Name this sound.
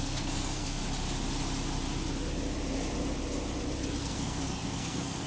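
tractor thresher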